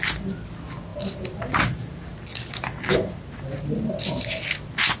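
Thin Bible pages being turned by hand: several quick, faint paper rustles and flips as the pages are leafed through.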